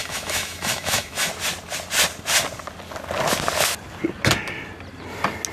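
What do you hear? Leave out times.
Rustling footsteps through tall grass and granular deer mineral poured onto a hollowed stump.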